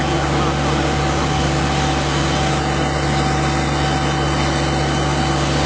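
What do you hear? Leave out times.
Diesel-engined street sweeper running steadily: an even engine drone with a few held tones under a broad hiss.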